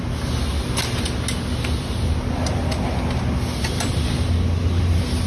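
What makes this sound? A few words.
vehicle engine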